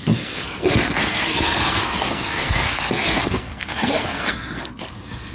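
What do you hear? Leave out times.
Roofing felt rustling and scraping as it is handled and worked over battens, with many scattered sharp knocks and taps throughout.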